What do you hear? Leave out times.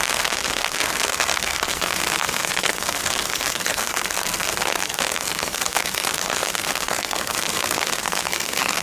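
Heavy rain falling steadily.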